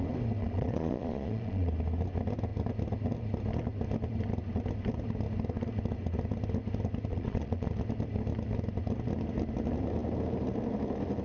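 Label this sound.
tractor engine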